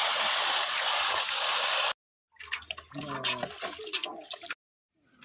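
A steady rush of water for about two seconds that cuts off abruptly. After a short gap come faint voices and a few light knocks.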